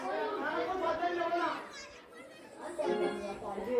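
Several performers' voices talking and calling out over one another, picked up through stage microphones, with a short lull about halfway through.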